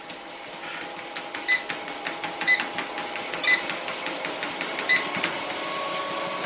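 Treadmill running with a steady whine. Short high pings come about once a second, five in all.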